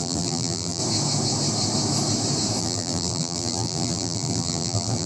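Steady high-pitched background hiss with a slight flutter, over a faint low hum; no distinct handling sounds stand out.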